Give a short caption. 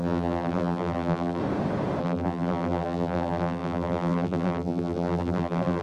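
Steady running noise inside a moving JR East Joban Line train, wheels on rail.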